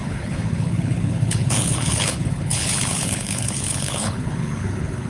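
Stick (arc) welding on a steel bar with a hand-held electrode: the arc crackles and sizzles in several spells, the longest from about two and a half to four seconds in, another near the end. A steady low rumble runs underneath.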